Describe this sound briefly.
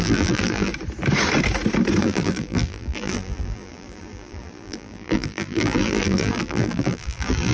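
Small plastic esky being rolled back and forth on a concrete floor, the drink cans inside sliding and knocking against its walls as they are chilled in liquid nitrogen.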